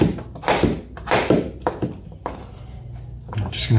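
Kitchen knife chopping a raw potato into chunks on a cutting board: about six sharp knocks at uneven intervals over the first two and a half seconds, then a pause.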